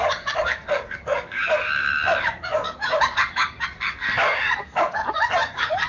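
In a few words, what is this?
dog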